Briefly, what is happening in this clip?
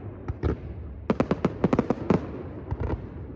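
Aerial fireworks display: shells bursting in volleys of rapid bangs and pops, one cluster after another, with a few short lulls between volleys.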